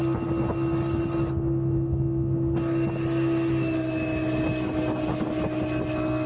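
Motorboat engine running at a steady speed with a constant hum, its pitch easing slightly lower about halfway through.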